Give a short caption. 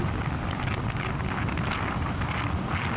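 Motorcycle riding along at steady speed: wind buffeting the microphone over the engine's low rumble and road noise.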